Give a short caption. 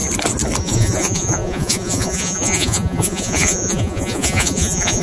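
A cat licking and chewing a paste treat squeezed from a tube: faint, irregular wet clicks and smacks of tongue and mouth.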